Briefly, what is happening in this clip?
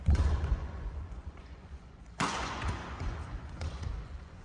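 Badminton rally in a hall: a long run of sharp racket strikes on the shuttlecock, with short high squeaks of court shoes on the floor and heavy footfalls between the hits.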